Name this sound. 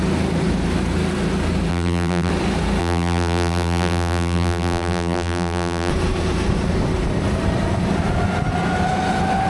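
go-kart engine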